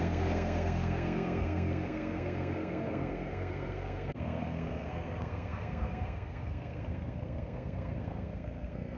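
Go-kart engines running, a steady low drone that slowly fades, with a brief drop about four seconds in.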